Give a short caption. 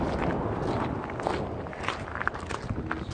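Footsteps of people walking on the gravel ballast of a railway track, an irregular series of steps.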